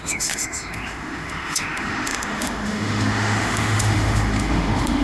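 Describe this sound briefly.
Foil wet-cat-food tray being handled and scraped against stone as the food is tipped out, with crinkling and a run of sharp clicks.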